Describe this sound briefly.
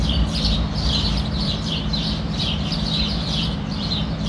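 Birds chirping continuously, many short high chirps overlapping with no break, over a steady low hum.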